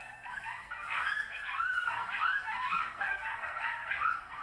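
A chorus of many dog-like animals yipping and yelping together: short, high, rising-and-falling calls, several a second, overlapping without a break.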